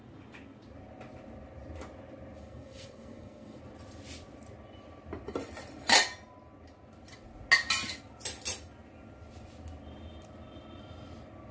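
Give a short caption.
A metal spoon clinking and knocking against cookware while food is handled.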